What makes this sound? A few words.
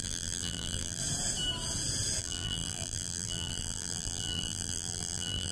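insects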